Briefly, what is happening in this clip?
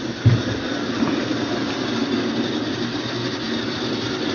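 Model railway locomotive running on sectional track, its small electric motor and gears whirring and its wheels clattering over the rails.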